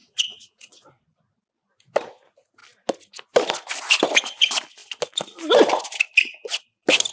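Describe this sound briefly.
Soft tennis rally on a hard court.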